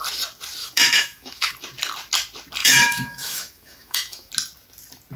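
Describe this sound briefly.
Close-miked chewing, smacking and wet mouth clicks as puffed rice and chicken curry are eaten by hand.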